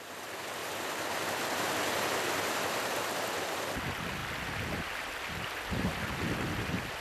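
Steady rushing hiss of river water pouring over a low weir. From about four seconds in, low, uneven gusts of wind buffet the microphone.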